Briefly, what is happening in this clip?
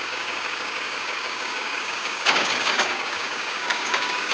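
Scorpion ASL automated side-loader garbage truck working: its engine runs steadily under scattered metallic clunks and knocks as the arm grabs, lifts and empties carts into the hopper.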